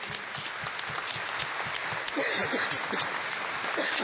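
Audience applauding steadily in a hall, with a brief voice heard about two and a half seconds in.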